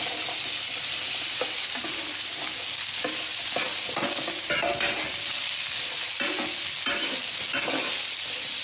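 Chopped carrots, onion and long beans sizzling as they fry in a hot pan, a steady hiss, while a utensil scrapes and knocks against the pan about eight times as they are stirred. The sizzle cuts off suddenly at the end.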